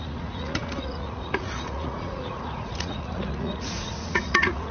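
A few light clicks and knocks from cooking as ingredients go into an aluminium pot over a wood fire. Faint soft calls are heard in the background over a steady low hum.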